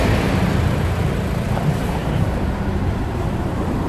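A car passing on a city street, its engine and tyre noise fading over the first second or so, leaving steady traffic noise.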